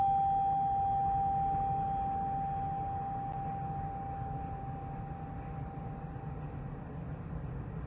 Bells Pitch Sampler
A series of single notes played and allowed to fully ring out on a set of orchestra bells.